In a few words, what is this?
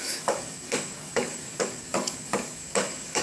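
knife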